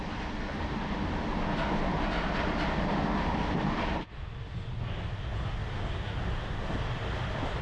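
Jaipur Superfast Express train running along the line: a steady rumble and rattle of rolling stock. About halfway through the sound changes abruptly to a duller, less bright rumble.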